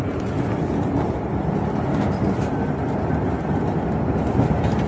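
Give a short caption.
Steady low rumble of a vehicle's engine and tyres on the road, heard from inside the moving vehicle.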